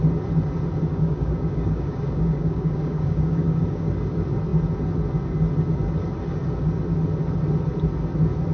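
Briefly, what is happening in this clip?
Steady low mechanical hum, like a fan or small motor running.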